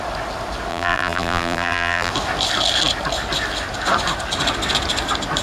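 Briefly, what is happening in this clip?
Small live-steam garden-railway locomotive with oscillating cylinders (IP Engineering 'Jane') running.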